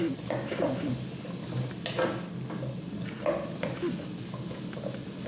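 Wooden spoon stirring chopped onion, leek, celery and carrot in a thick-bottomed pan, with irregular knocks and scrapes against the pan, over a soft sizzle of the vegetables sweating in butter.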